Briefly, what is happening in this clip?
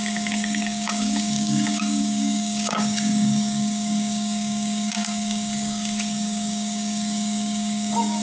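A steady electrical hum from the soldering bench equipment, with a few sharp clicks and taps of small tools being picked up and set down during soldering work on a circuit board.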